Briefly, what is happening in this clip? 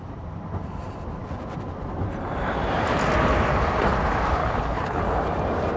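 Drayson B12/69EV electric racing car at speed.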